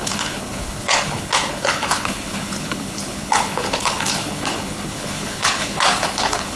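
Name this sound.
clicks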